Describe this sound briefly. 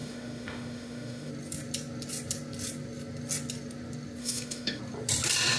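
KitchenAid food scissors snipping with light clicks over a steady low hum.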